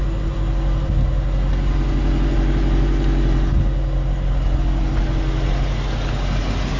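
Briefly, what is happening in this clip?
Car engine idling with a steady, even low hum.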